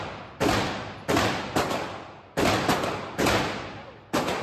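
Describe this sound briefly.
Gunshots echoing in an indoor shooting range, each crack trailing off in the room's reverberation.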